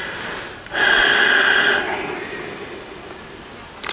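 A single breathy sound from a person near the microphone, about a second long, starting about a second in. A faint click follows near the end.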